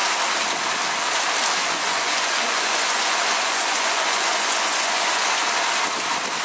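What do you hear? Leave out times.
Heavy thunderstorm downpour with wind.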